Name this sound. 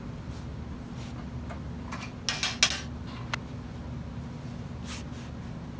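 metal clamp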